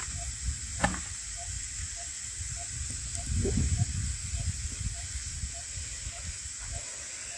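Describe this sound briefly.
Green bamboo tubes packed with chicken roasting over a wood fire, hissing steadily as steam escapes, with a few sharp crackles and a low rumble that comes and goes.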